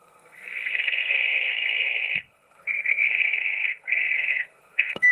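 Barn owl screeching: a long, harsh, hissing shriek of about two seconds, then three shorter ones, each shorter than the last. A couple of sharp clicks come near the end.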